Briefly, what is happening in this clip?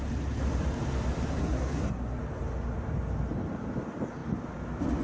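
Car ferry under way: steady engine rumble mixed with rushing wind and water.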